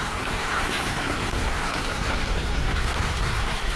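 Bicycle tyres rolling over gravel: a faint, steady crunching hiss with scattered small clicks of stones.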